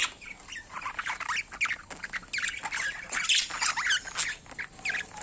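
Yellow budgerigars chattering: a quick, irregular string of short chirps and squawks, loudest about three seconds in, from a courting pair touching beaks.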